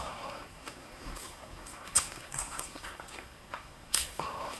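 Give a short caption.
A person chewing mouthfuls of rice and mutton curry eaten by hand, close up.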